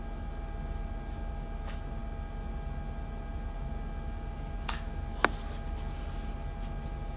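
Steady low electrical hum with faint steady tones over it, as room tone in a small room. A single sharp click about five seconds in, just after a smaller one.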